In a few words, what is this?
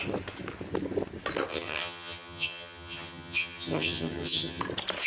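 tennis ball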